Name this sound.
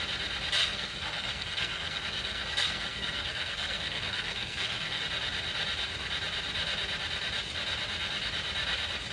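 spirit box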